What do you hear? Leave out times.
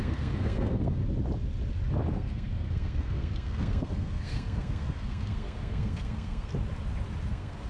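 Wind buffeting the microphone of a handlebar-mounted camera while cycling: a heavy, gusting low rumble over a steady hiss of traffic on wet roads.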